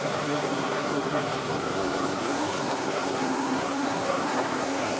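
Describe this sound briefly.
Motorboat running at speed while towing a tube, with wind buffeting the microphone and water rushing in the wake.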